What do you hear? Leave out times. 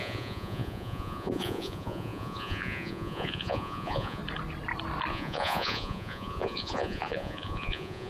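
Water sloshing and dripping around a small wooden canoe, with scattered sharp knocks and splashes, a few of them louder than the rest.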